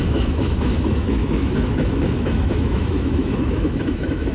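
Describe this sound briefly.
CSX mixed freight train cars rolling past, their wheels running steadily on the rails with a continuous rumble.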